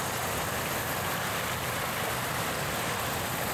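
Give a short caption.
Steady outdoor background noise, an even hiss without a clear source, with a few faint ticks.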